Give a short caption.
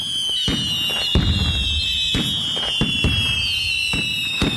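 Fireworks.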